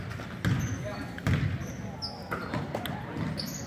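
Basketball bouncing on a hardwood gym floor: two loud thuds in the first second and a half, then softer ones. Voices echo in the large hall.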